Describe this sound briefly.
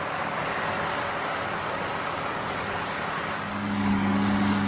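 SAME Titan 190 tractor's diesel engine pulling a plough under load. It is first heard from inside the cab as a low, steady drone.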